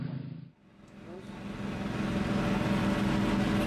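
A small engine running steadily. It comes in about a second in and grows louder.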